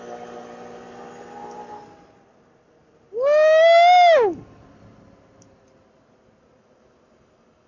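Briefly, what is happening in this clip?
Can-Am Outlander 850 ATV's V-twin engine pulling under throttle.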